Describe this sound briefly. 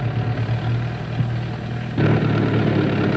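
Farm tractor engine running steadily while pulling a plough.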